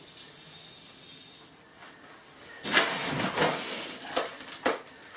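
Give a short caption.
Granular bonsai soil poured from a scoop into a bonsai training pot: the grit hisses and rattles as it falls, in two main pours. A few sharp knocks of the scoop come through.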